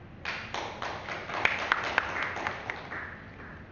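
A small audience clapping briefly: scattered, uneven hand claps that start about half a second in and die away after about three seconds.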